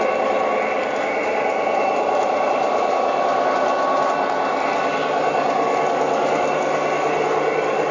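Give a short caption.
Lionel Conrail GP35 O gauge model locomotive running on three-rail track with its train of freight cars: a steady whirring and rolling sound with faint clicks from the wheels.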